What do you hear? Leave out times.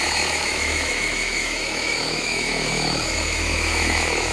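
Corded electric buffer with a wool bonnet pad running against a travel trailer's fiberglass siding, buffing out dried wax to a shine. The motor gives a steady high whine over a low hum, wavering slightly as the pad is pressed and moved.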